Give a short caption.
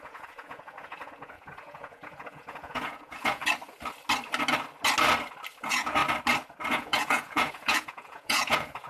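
Slotted metal spatula stirring fried onions and chilli powder in a metal kadai, scraping and clinking rapidly against the pan.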